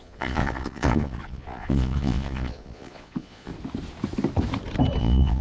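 Irregular knocks and clunks from a bow-mounted trolling motor being raised out of the water and locked onto its deck mount, along with gear being handled on the boat. A short high beep sounds near the end.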